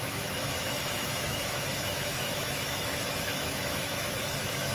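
Electric hand mixer running steadily, its beaters whisking a runny egg batter in a glass bowl.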